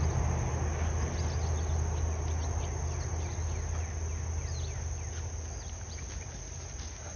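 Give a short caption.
Steady high-pitched chorus of insects.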